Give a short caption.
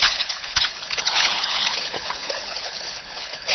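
African elephants browsing on a bush: leaves rustling and twigs crackling and snapping as they are stripped and broken.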